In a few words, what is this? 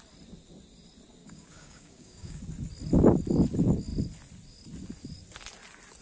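insect, wind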